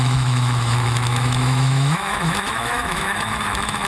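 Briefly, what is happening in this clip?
TM 125 cc two-stroke KZ2 shifter kart engine racing at full pace, heard onboard: revs climbing in long pulls through the gears, with the pitch falling away and jumping back up again and again as it shifts and brakes for corners.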